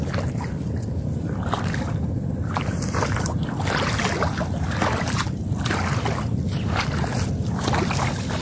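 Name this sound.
footsteps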